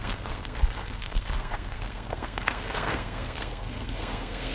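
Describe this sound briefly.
Bubble-bath foam handled right at the microphone, a faint crackling rustle, with soft whispering in between.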